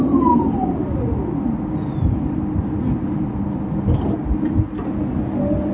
Soundscapes > Urban
final tram 13
finland, tram